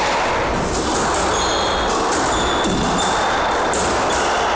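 Squash rally: the hard rubber ball cracks off rackets and court walls again and again, with short high squeaks from the players' shoes on the wooden floor.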